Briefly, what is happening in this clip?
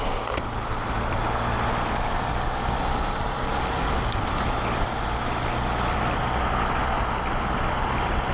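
Honda VFR1200X Crosstourer's V4 engine running steadily under way, mixed with wind and road rush.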